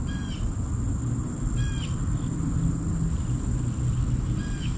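Outdoor pond-side ambience: a steady high insect trill, with a bird giving a short call three times, near the start, about a second and a half later, and near the end, over a low rumble.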